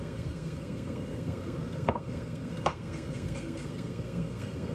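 Two sharp clinks of tableware less than a second apart, over a steady low background noise.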